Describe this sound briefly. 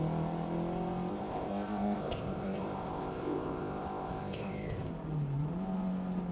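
Renault Super 5 GT Turbo's turbocharged four-cylinder engine heard from inside the cabin, driven hard at full rally pace: the note climbs through the revs and drops sharply again and again as the driver shifts gears and lifts off.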